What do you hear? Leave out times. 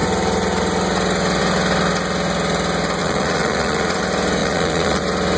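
Mercruiser 5.7-litre V8 sterndrive engine running steadily with a knock, which the owner cannot trace: it persists after new spark plugs, a new distributor cap and a timing adjustment.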